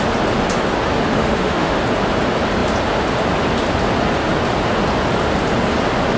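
Heavy rain pouring steadily and splashing on wet tiled paving, an even hiss with a few sharper drop ticks now and then.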